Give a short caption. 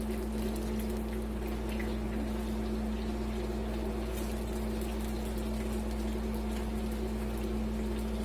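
Spring rolls (lumpia) frying in a pan of hot oil, a steady sizzle over a constant low hum.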